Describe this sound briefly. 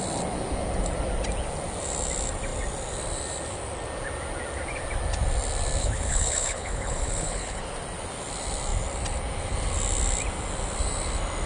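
Outdoor summer ambience.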